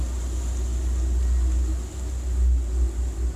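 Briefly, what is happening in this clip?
Tugboat's engine running, with a heavy low rumble that swells and fades irregularly.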